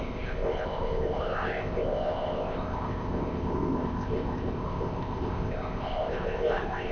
Hong-Kong, kung fu monks banned speech in china